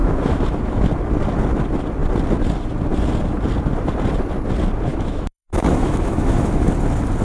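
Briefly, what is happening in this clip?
Wind rushing over the camera microphone, with a single-cylinder Royal Enfield Himalayan motorcycle and its tyres running at highway speed.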